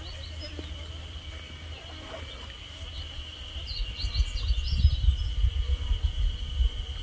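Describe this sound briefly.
Steady insect drone at one high pitch.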